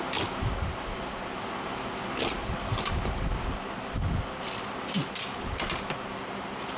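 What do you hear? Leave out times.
Wooden lap siding, rotted and termite-damaged, being pried and pulled off a shed wall: a scatter of sharp cracks and squeaks as wood and nails give way.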